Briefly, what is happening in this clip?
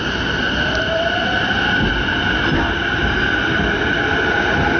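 E233-series electric commuter train pulling out of the station and gathering speed. Its traction motors give a whine that rises in pitch as it accelerates, over the growing rumble and rattle of wheels and cars going by.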